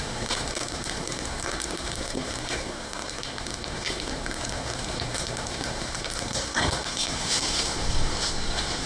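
Cheesecake cream being piped from a plastic piping bag through a metal nozzle: soft wet squishes and scattered small clicks. Near the end there is louder crinkling of plastic.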